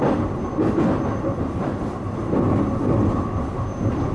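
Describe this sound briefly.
Interior running sound of a Keikyu 1000-series electric train: steady motor whine over wheel and track rumble.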